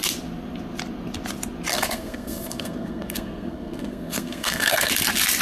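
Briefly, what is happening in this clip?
Trading cards and packaging being handled, with scattered light clicks and rustles.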